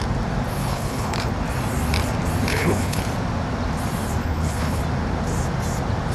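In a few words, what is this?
spray paint can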